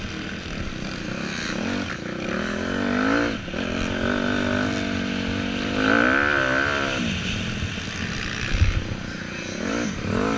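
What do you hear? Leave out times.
Motocross dirt bike engine heard from on board, revving up and falling back again and again as the rider accelerates, shifts and rolls off through the track.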